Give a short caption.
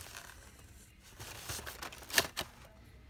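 Hot Wheels blister cards rattling and scraping against each other and the cardboard case as they are flipped through by hand.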